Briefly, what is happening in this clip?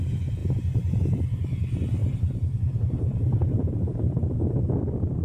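Wind buffeting a phone's microphone on an open ship deck: a loud, uneven low rumble.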